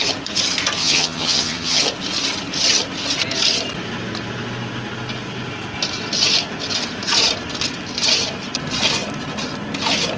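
Long-handled metal spatula scraping and stirring a thick khoya-and-sugar mixture around a large metal karahi, in rasping strokes about once a second with a short pause midway. The mixture is being cooked down for barfi and kept moving so it does not stick and scorch.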